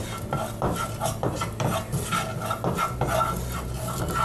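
A wooden spatula stirs and scrapes around a non-stick kadai in a handful of separate strokes and taps. Under it is a faint sizzle of fennel seeds frying in hot coconut oil.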